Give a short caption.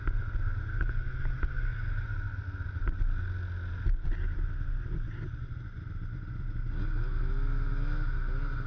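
Polaris Indy 600 snowmobile's two-stroke twin running under way.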